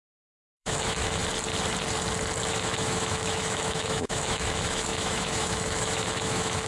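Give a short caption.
Italian sausages, peppers and onions sizzling and simmering in their cooking water in a USGI mess kit pan over a wood-burning camp stove.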